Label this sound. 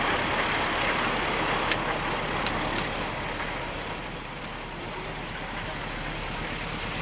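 train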